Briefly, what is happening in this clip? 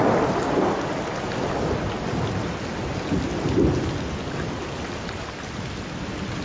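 Steady rain falling, with thunder.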